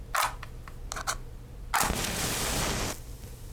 Sound effects > Objects / House appliances
matchstick strasbourg - 2022